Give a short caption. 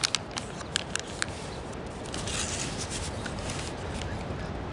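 Sheet of kami origami paper crinkling and clicking as it is folded and pressed into creases by hand.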